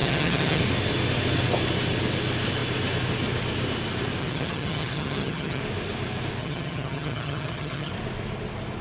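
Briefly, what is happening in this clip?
SU42 diesel-electric locomotive running with a steady low drone as it hauls passenger coaches past and away, with the noise of the coaches rolling on the rails.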